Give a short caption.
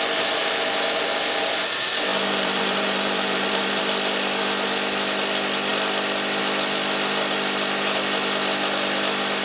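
Citizen Swiss-type CNC lathe machining a small turned part.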